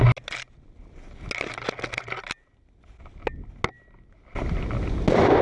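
A single shotgun shot about five seconds in, sharp and sudden, fired at a flushed ruffed grouse in the woods. Before it is a few seconds of near quiet with faint clicks, then a steady noise rising about a second before the shot.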